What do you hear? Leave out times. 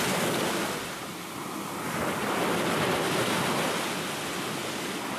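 Ocean surf.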